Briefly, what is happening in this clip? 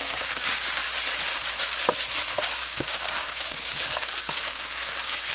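Thin plastic food-prep gloves crinkling and rustling as hands rub seasoning into raw whole chickens in a stainless steel bowl.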